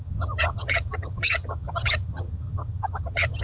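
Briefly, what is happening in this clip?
Chukar partridges calling.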